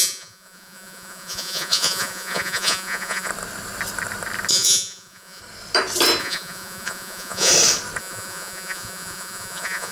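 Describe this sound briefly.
Metal spoon and stainless-steel pot clinking and knocking.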